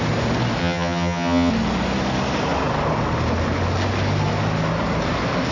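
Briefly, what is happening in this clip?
City street traffic: vehicle engines running close by over a steady wash of road and street noise.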